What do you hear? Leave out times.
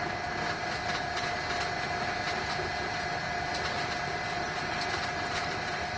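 Diesel locomotive running at speed, picked up on the locomotive itself: a steady mix of engine noise, wind rush and a constant high whine, with scattered faint clicks from the wheels on the rails.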